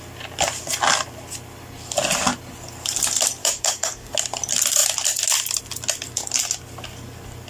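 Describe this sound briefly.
Clear plastic toy packaging bags crinkling as they are handled, in several bursts, with scattered light clicks of hard plastic toy pieces.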